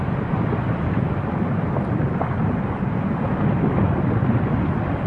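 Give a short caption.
Steady low rumbling roar from the erupting cone of the Fagradalsfjall volcano as lava fountains and spatters from its crater.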